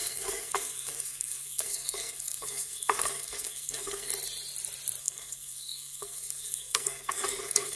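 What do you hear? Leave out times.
Cashews and black raisins frying in ghee in a small kadai on a low flame: a steady sizzle, with a spoon stirring and scraping against the pan in frequent short clicks.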